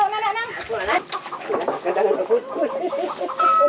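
A rooster crowing, its call ending about half a second in, then chickens clucking.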